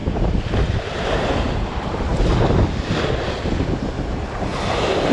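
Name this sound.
ocean waves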